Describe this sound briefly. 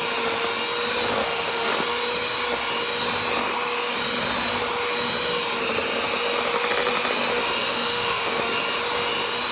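Electric hand mixer running at a steady speed, its beaters whipping cream cheese frosting in a plastic bowl with a steady motor whine.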